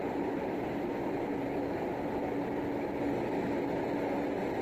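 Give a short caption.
Steady low rumbling hum with one constant tone running through it.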